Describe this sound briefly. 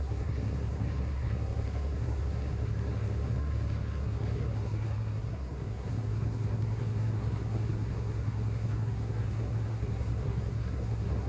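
In-cab sound of a Freightliner FLD120 semi truck cruising on the highway: the Caterpillar 3406E diesel's steady low drone with road noise.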